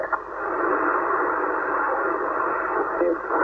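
CB transceiver's loudspeaker giving a steady hiss of band static with faint, garbled distant voices as the receiver is tuned up through the 27 MHz band. A voice from the speaker breaks off just at the start, and another briefly comes through near the end.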